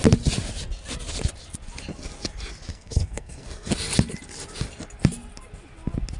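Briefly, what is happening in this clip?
Rustling with scattered sharp taps and knocks at no regular beat.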